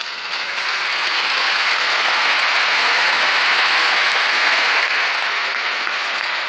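Large audience applauding, swelling to a peak about halfway through and then slowly easing off.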